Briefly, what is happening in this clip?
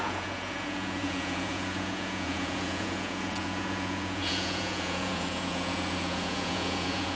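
High-reach demolition excavator's diesel engine running steadily.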